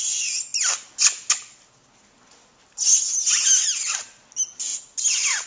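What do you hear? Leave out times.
Four-week-old Maltipoo puppies squealing and yelping in a string of high-pitched cries that slide down in pitch.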